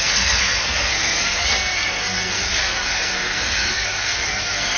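Chana roaster machine running, roasted chickpeas tumbling and sliding in its turning drum with a steady rushing hiss over a low hum.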